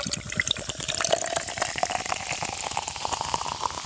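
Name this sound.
liquid pouring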